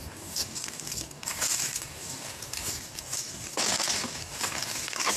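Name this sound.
footsteps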